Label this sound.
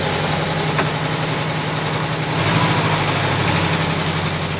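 car engine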